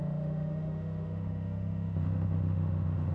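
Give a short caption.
2017 Yamaha MT-07 parallel-twin engine on the move through a custom Akrapovic titanium exhaust with the dB killer removed.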